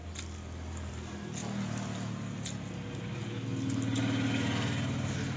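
A motor vehicle's engine running steadily close by, growing louder from about one and a half seconds in. A few short clicks sound over it.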